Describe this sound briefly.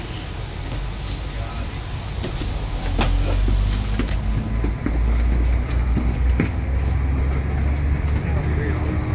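Double-decker bus in motion, heard from the upper deck.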